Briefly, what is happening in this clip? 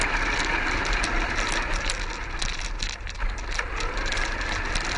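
Seben 4WD 1:10 RC monster truck's motor and drivetrain heard from on board: a steady high whine with gears rattling and many small knocks as it bounces over the ground.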